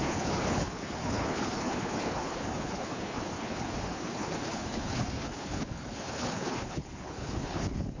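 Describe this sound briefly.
Wind buffeting the microphone over the continuous wash of sea surf breaking on a rocky shore.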